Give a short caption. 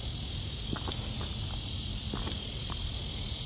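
A steady, high chorus of insects buzzing in the trees, with irregular footsteps on a flagstone path.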